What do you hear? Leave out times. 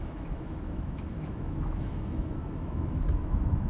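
Wind buffeting the microphone, giving a low, gusty rumble.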